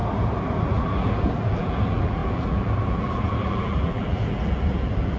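Steady running noise inside a DKZ31 metro train car under way between stations: a low rumble of wheels on rail with a faint steady tone over it.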